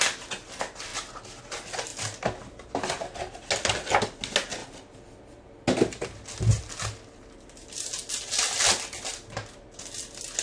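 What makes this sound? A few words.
card pack wrapper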